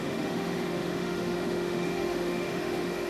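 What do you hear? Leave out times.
Upright vacuum cleaner running steadily with a constant motor hum as it is worked over a very dirty carpet, picking up grit.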